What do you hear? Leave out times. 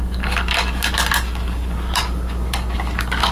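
Clear plastic blister tray of a boxed action figure crackling and clicking as it is handled and its twist ties are worked loose: irregular sharp clicks, a dozen or so, with no regular rhythm.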